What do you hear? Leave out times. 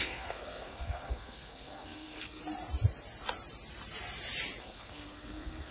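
Steady, high-pitched insect chorus that never lets up, with a few faint low bumps under it.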